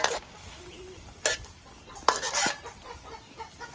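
Metal tongs clinking and scraping against a stainless steel wok while seafood is stir-fried, in a handful of sharp, irregular knocks.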